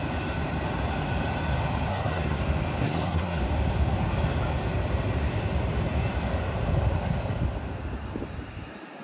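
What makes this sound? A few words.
freight train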